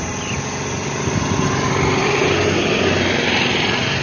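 A small motor vehicle's engine passing nearby, swelling in the middle and easing off toward the end.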